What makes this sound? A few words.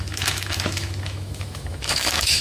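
plastic bag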